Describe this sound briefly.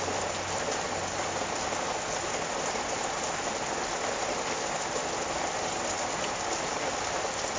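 Steady heavy rain falling on the leaves of garden trees and shrubs, an even, unbroken hiss.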